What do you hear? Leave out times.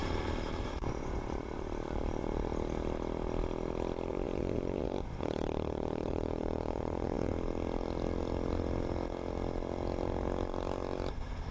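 Vitacci Bashan BSR Raven 250 motorcycle engine running under way, its pitch climbing slowly through each gear and broken by gear changes a few times, with wind rushing on the microphone.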